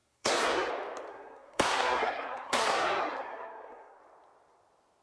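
Three shotgun shots at a hare, the second about 1.3 s after the first and the third about a second after that. Each is loud and echoes through the forest, dying away over a second or two.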